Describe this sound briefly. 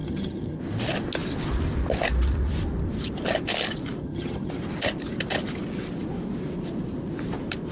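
Scattered clicks, snips and rustling as hands work a red plaid ribbon and evergreen sprigs on a Christmas wreath.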